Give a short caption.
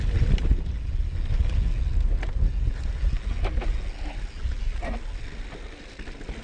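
Mountain bike descending rough grassy ground, recorded from the handlebar: wind buffets the microphone over steady tyre rumble and the rattle and clatter of the bike over rocks.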